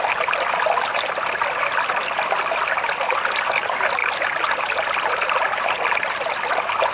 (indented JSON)
{
  "title": "Campo de Geres, Portugal - Stream - Stream - Campo Geres",
  "date": "2018-09-03 11:15:00",
  "description": "Small stream running, recorded with a SD mixpre6 and 2 Primo 172 omni mics in AB stereo configuration.",
  "latitude": "41.75",
  "longitude": "-8.20",
  "altitude": "617",
  "timezone": "GMT+1"
}